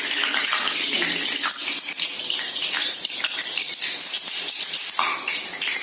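Hot oil sizzling and crackling steadily in a kadai as clam meat vadas deep-fry.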